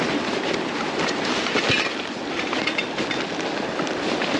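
Water of a small, steep stream rushing and splashing over rocks, a steady noisy wash, with a brief knock about two seconds in.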